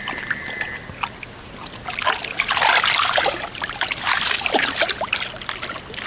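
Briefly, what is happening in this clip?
Weimaraner lapping river water: wet slurps and splashes in bursts.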